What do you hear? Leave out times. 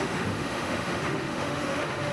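Tractor engine running steadily while working a Loewen Honey-Loader to scrape up and load dairy manure.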